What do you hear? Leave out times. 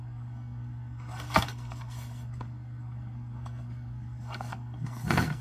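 A cardboard cookie box handled and turned over in the hands.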